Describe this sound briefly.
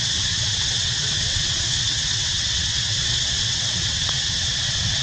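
Steady insect chorus, a continuous high buzzing that never changes, over a low rumble.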